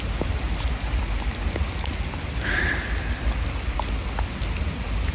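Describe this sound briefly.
Light rain pattering, with scattered faint ticks over a low wind rumble on the microphone.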